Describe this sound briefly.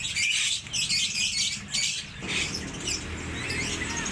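Many caged birds chirping and calling at once, short sharp high calls coming thick and irregular over a steady low rumble.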